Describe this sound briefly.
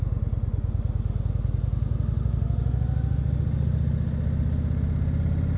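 2014 Indian Chief Vintage's Thunder Stroke 111 V-twin engine running steadily while the motorcycle cruises in traffic.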